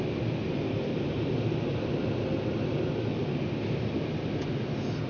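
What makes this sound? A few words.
vehicle noise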